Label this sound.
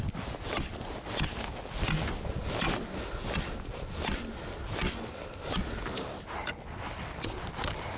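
ice spud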